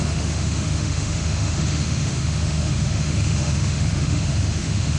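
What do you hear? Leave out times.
A steady low rumble of an idling engine that does not rise or fall.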